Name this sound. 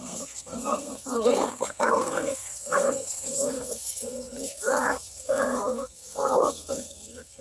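dog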